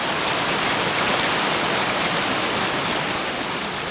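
River water rushing over a shallow weir and around old wooden piles: a steady, even rushing hiss.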